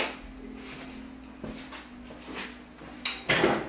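Handling sounds as a hair clipper with a guard comb is picked up and readied: a few light clicks and knocks, then a louder clatter about three seconds in.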